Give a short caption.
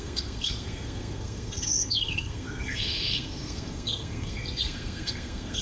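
Backyard songbirds calling.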